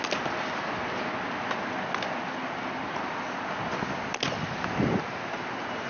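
Baseballs smacking into a catcher's mitt: three sharp pops about two seconds apart, the middle one faintest, over steady wind noise.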